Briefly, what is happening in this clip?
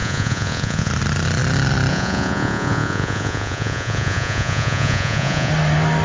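A procession of vintage two-stroke snowmobiles passing one after another. Their engines run continuously, and the pitch rises and falls as each machine goes by.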